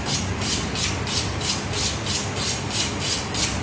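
Kitchen knife being honed on a sharpening steel: quick, even metal-on-metal scraping strokes, about three a second, stopping shortly before the end.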